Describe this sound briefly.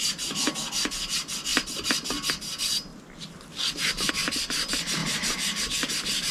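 Rapid, even back-and-forth scrubbing strokes of a copper pipe being scoured clean by hand, which is the preparation of the joint for soldering.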